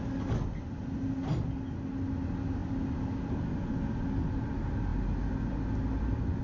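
Walt Disney World monorail train departing the station: a short beep and two knocks as the doors close, then a steady electric motor hum with a low rumble building as the train pulls away.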